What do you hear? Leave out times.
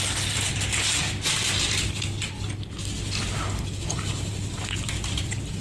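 Plastic sachet of washing powder crinkling and tearing as it is opened and handled, over a steady low hum.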